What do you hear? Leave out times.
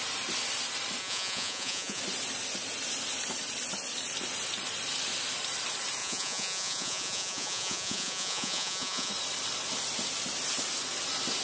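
Automatic washer-insertion machine running: a steady, dense hissing rattle from its vibratory bowl feeders and pneumatic parts, with a low hum underneath.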